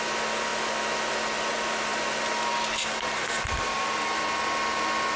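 3D printer cooling fans whirring steadily, with a faint steady hum underneath. Near the middle come a few light clicks and one low thump as the camera is handled and moved.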